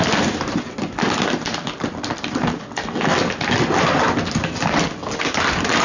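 Large woven plastic checked bag rustling and crinkling as it is handled and pulled open. The crackly rustles come in an uneven run with short pauses.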